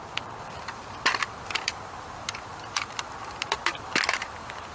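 A plastic and die-cast model Ferrari creaking and cracking under a sneaker's sole pressing down on it on asphalt: a scatter of sharp clicks and snaps, the loudest cluster near the end as the shoe bears down on the roof.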